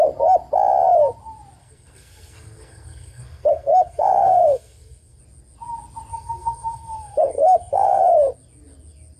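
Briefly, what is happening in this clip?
Spotted dove cooing.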